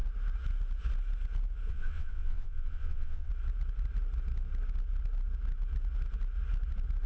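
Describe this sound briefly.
A four-wheel drive's engine running steadily as it drives through a river crossing, with water rushing and splashing against the front of the vehicle, over a heavy low rumble.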